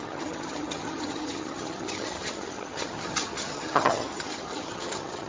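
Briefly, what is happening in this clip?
Large engine lathe running while its tool turns a big steel workpiece: a steady machine hum under a noisy cutting sound.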